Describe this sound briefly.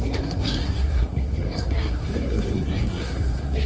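Birds chirping.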